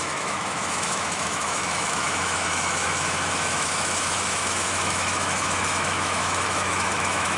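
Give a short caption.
Two DB class 218 diesel-hydraulic locomotives draw a passenger train into the platform. The train's noise grows as it approaches.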